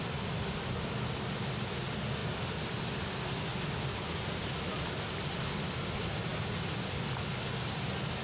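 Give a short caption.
Steady wind noise on the microphone.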